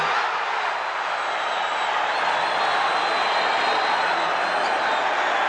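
A slam dunk: one sharp bang of the ball and hands on the rim just after the start, followed by a packed arena crowd cheering steadily.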